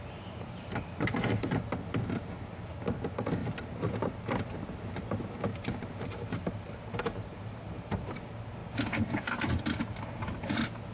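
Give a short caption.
Plastic dashboard trim around a Nissan Maxima's gauge cluster being handled and worked into place by hand: scattered clicks and light knocks.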